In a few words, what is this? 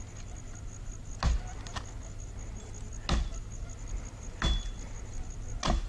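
knocks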